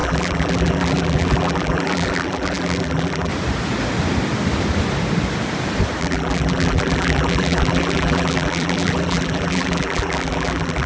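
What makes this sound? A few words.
ocean waves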